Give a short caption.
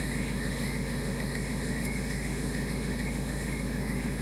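A vehicle engine idling steadily, an even low hum that does not change.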